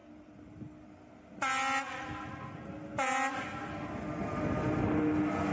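A train horn sounds two short blasts about a second and a half apart. The train's running noise then grows steadily louder as it approaches.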